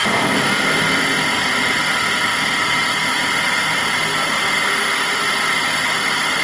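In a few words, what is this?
grinder motor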